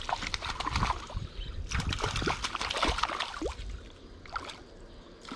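Water splashing and sloshing in irregular bursts in a small stream as a hooked trout is brought in, with a lull about three and a half seconds in.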